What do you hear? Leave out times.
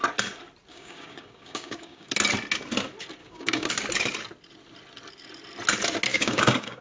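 Die-cast metal toy cars clinking and clattering against each other as they are handled and dropped into a plastic bin full of other toy cars, in repeated bursts of small impacts.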